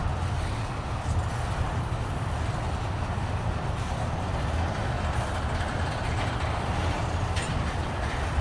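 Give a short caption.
A train rolling past, a steady rolling noise from wheels on rail with no horn or break in it.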